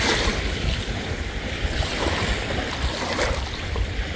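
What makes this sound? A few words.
waves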